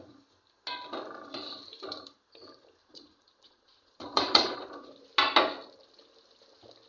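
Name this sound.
pot stirring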